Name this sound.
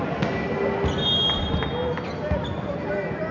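ball bounce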